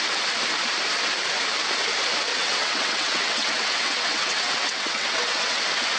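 Heavy rain falling steadily on forest foliage, an even hiss, with two brief sharp ticks about three and a half and four and a half seconds in.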